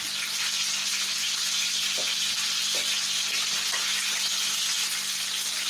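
Chicken pieces frying in ghee on a large iron pan over a gas flame: a steady sizzling hiss with a few small pops.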